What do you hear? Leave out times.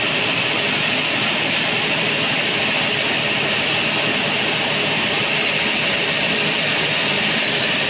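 Cummins 6BT inline-six diesel running steadily at a constant speed, heard close up at its alternator and belt drive. The engine is running on a newly fitted belt, with the automatic belt tensioner removed and replaced by a fixed bracket.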